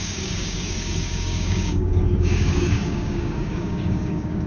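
A loud burst of compressed air hissing from the trolleybus's pneumatic system for about two seconds, cutting off sharply, then a short weaker hiss. Under it is the low running noise of the bus.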